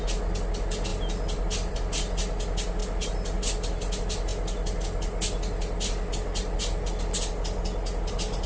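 Union Pacific diesel-electric locomotive's engine idling with a steady low hum, under a rapid, constant crackle of sharp high-pitched ticks.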